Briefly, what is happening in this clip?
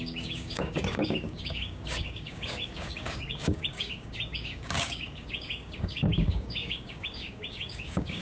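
A cleaver cutting through watermelon and knocking on a wooden chopping block.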